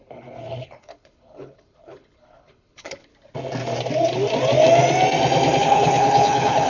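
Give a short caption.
Scattered small clicks and rustles of fabric and the machine being handled.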